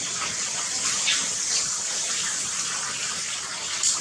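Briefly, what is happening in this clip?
Steady high-pitched hiss of outdoor ambience, with a few brief sharp clicks.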